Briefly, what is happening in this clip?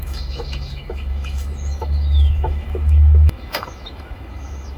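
Hands refitting screws among engine parts: small scattered metal clicks and taps.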